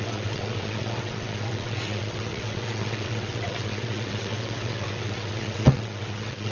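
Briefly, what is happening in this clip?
Steady low mechanical hum, like an idling engine or motor.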